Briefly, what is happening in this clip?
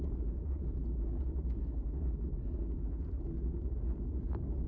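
Steady low wind rumble buffeting the microphone of a camera mounted on a moving bicycle, mixed with the rolling noise of its tyres on asphalt, with a few faint ticks.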